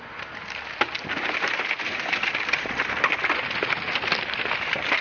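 A Chery Tiggo's tyres rolling over loose boards, slats and wood debris: a dense, irregular clatter of wood cracking and splintering under the wheels, with one loud crack about a second in.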